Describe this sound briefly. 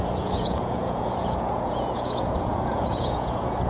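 Outdoor nest ambience.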